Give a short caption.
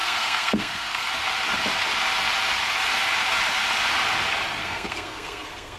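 Thin slices of pork sizzling as they stir-fry in hot oil in a saucepan, with a few sharp knocks now and then.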